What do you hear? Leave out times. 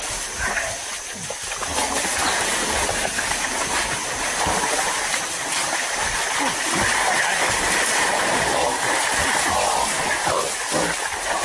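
Hunting dogs barking and baying at a wild boar they have caught, amid the noisy scramble of a hunter running to them through a muddy creek bed.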